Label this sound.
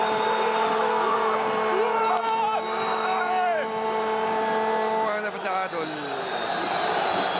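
commentator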